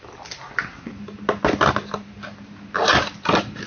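A cardboard trading-card blaster box and its plastic wrap being torn open and handled: irregular crinkling, rustling and sharp snaps, the loudest about three seconds in.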